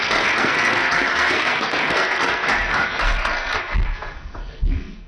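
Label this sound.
applause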